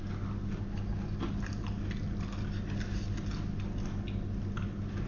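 A person chewing a mouthful of stuffed jalapeno popper, a run of small irregular clicks from the mouth, over a steady low hum.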